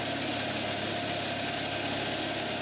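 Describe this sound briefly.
Simplicity Sunstar garden tractor's 20 hp Kohler Magnum twin-cylinder engine running steadily while the tractor drives along in forward.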